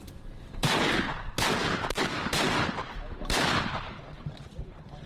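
A volley of about five shotgun shots fired at passing ducks within about three seconds, several in quick succession, each a sharp crack trailing off briefly.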